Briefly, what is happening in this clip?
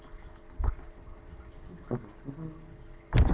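Handling noise at a table: a few knocks and rustles.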